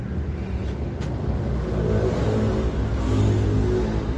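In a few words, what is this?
motor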